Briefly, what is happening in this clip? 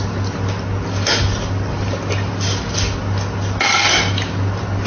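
Young macaques handling and eating apple slices off ceramic plates: scattered light clicks, clinks and crunches.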